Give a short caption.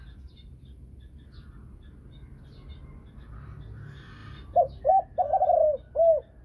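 Spotted dove of the pied 'Thai' type cooing.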